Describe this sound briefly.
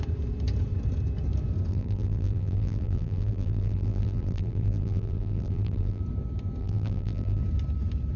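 Steady low rumble of a car's engine and tyres heard from inside the moving car's cabin.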